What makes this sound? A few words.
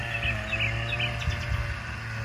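bird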